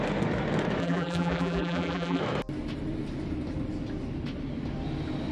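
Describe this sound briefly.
Steady rumble with a low drone, heard aboard an oil tanker pitching through a storm at sea: storm wind and the ship's running machinery.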